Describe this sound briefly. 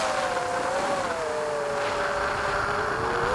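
Goby 180 mini quadcopter's brushless motors and propellers whining in flight, heard from the onboard camera: several close pitches that rise and fall together as the throttle changes.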